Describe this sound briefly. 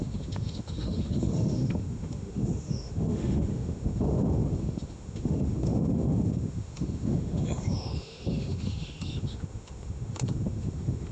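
Wind buffeting the microphone in rumbling gusts, with a few faint short falling whistles.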